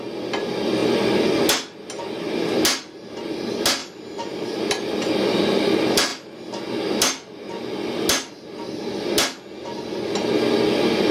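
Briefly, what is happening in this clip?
Blacksmith's hammer striking a steel bar on an anvil.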